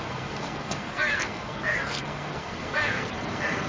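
A bird calling faintly, four short calls in two pairs.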